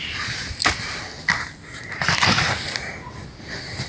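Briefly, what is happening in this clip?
Garden spade digging: the blade crunching and tearing into lumpy soil and turf in stretches.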